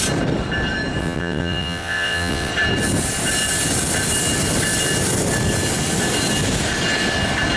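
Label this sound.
freight train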